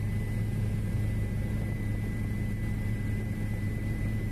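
Helicopter cabin noise in flight: the engine and rotors make a loud, steady drone, with a thin constant whine above it.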